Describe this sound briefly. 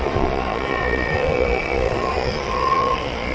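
Factory air-treatment system running: a steady mechanical drone from its exhaust fan and dust collector, with a faint whine held on a few steady notes.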